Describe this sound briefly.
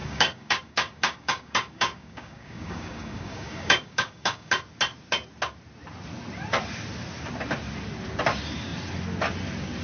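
Metal spatula chopping meat on a flat-top griddle.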